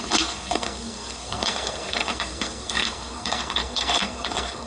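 Soda water freshly poured over ice cubes in a glass, fizzing with irregular crackles and sharp clicks, a few each second. The loudest click comes about half a second in.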